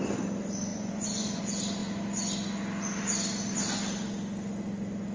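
Stadler FLIRT electric multiple unit giving off a steady, even electrical hum, with no rise or fall in pitch, as when standing with its equipment running. Short high chirps, falling in pitch, repeat about every half second over it.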